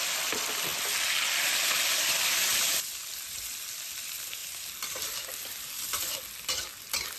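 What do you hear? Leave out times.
Fatty Chinese cured pork (larou) sizzling in hot oil in a wok while a spatula stirs and scrapes.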